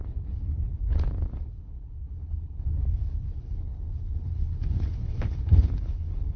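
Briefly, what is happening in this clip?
Car driving, its engine and road noise a steady low rumble heard from inside the cabin.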